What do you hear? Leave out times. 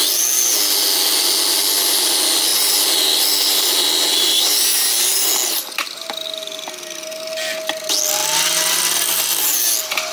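A power tool working wood in two runs, its whine dipping and rising under load.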